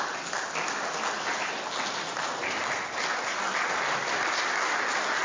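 Audience applauding: a dense round of clapping from many hands, swelling slightly about halfway through.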